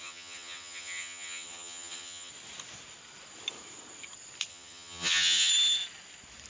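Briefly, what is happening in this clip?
Steady high insect buzz of crickets.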